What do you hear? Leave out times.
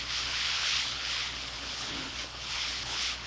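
A tanning mitt rubbing self-tanning lotion over the skin of a thigh in circular strokes.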